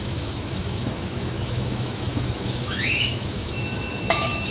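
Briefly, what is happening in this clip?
Oil sizzling steadily under chicken pocket rolls shallow-frying in a nonstick frying pan. It is broken by a few sharp knocks and clatters as more rolls are set into the pan.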